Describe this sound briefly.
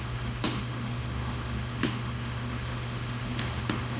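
A person jumping feet-first into a swimming pool.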